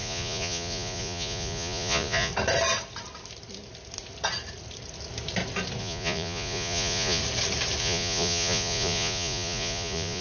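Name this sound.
frying pan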